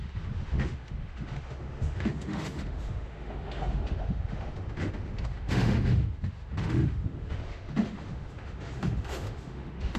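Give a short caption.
Scattered knocks, taps and scrapes of bricklayers working at a solid concrete block wall while the string line is set up for the next course.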